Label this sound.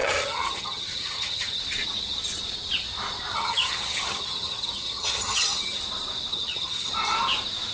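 insects and chickens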